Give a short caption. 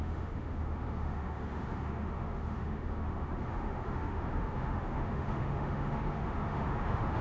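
Car driving: a low engine hum under tyre and road noise, growing gradually louder through the stretch.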